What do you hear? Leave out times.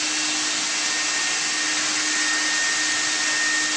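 Corded electric cold fogger spraying disinfectant mist: its blower motor runs steadily with a loud hiss.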